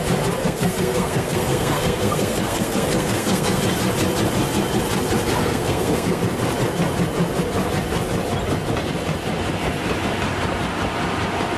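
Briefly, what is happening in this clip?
C58 steam locomotive.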